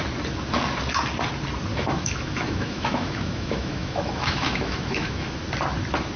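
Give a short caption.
A person chewing a mouthful of creamy fettuccine Alfredo close to the microphone.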